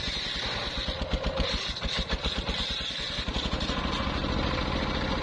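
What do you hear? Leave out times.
Engine-driven homemade circular sawmill running, its large blade ripping lengthwise through a log with a high hiss over the engine's steady drone.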